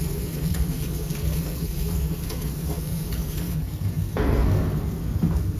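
Grill-stall kitchen sounds: a steady low hum with scattered clicks and knocks of metal utensils on the grill, and a brief, louder rush of noise about four seconds in.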